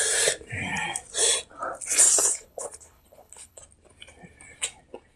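Close-miked eating sounds from a person eating rice and herbs by hand: a few breathy puffs through the mouth or nose in the first two and a half seconds, then soft, scattered wet chewing and lip clicks.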